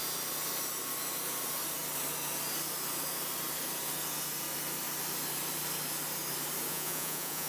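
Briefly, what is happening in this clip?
Homemade bandsaw sawmill with a 22-horsepower V-twin engine, its band blade cutting lengthwise through a hemlock log as the saw head advances. The engine and blade run steadily together without a break.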